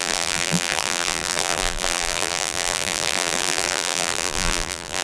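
Small plastic zip-top bags of diamond painting drills crinkling and crackling as they are handled and shuffled through, with one sharper crackle a little past the middle.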